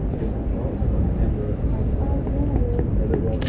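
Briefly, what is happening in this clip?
Sony A7 III camera shutter firing in single sharp clicks as portraits are taken.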